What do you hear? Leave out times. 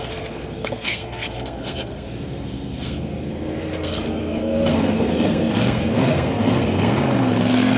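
A 700 hp sand buggy engine revving hard on sand.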